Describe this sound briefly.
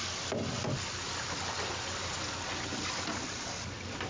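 Water running steadily, as from a tap filling a pot or basin.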